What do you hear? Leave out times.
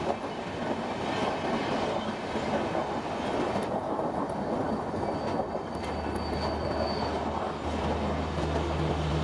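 Passenger coaches of a diesel-hauled express train rolling past: a steady, loud rush of wheels on rail, with clickety-clack and a few sharp clanks.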